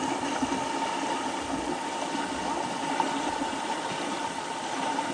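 Fast-flowing river rushing steadily, with a steady hum underneath.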